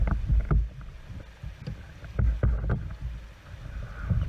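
Canoe paddle strokes splashing and knocking, in two quick clusters near the start and about two and a half seconds in, over the rush of moving water and a low rumble of wind on the microphone.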